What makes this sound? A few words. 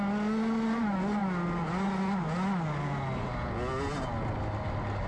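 dirt bike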